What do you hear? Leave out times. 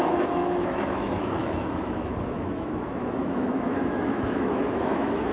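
Race trucks' engines running at speed on the oval.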